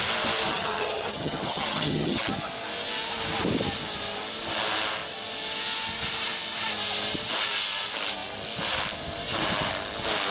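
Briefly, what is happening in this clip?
Radio-controlled model helicopter flying manoeuvres: a high, steady whine from its drive that dips briefly in pitch and recovers several times, over the whooshing of the rotor blades, which swells and fades as it turns.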